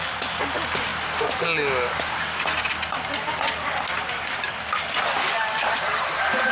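Machete blade cutting and scraping along a fresh banana leaf stalk: irregular light clicks and snicks. A brief faint voice about one and a half seconds in, and the sound drops out briefly near the end.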